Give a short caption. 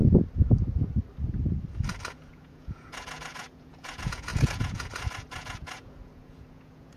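A DSLR camera shutter firing in rapid continuous bursts, three runs of fast clicks.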